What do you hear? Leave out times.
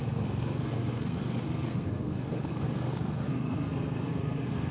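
A vehicle's engine running steadily while driving.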